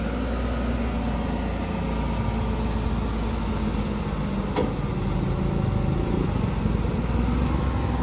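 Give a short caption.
Crane truck's diesel engine idling steadily.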